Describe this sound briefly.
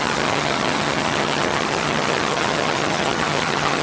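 Steady, even rush of a small river waterfall, water pouring over a low ledge of rocks and churning into the pool below.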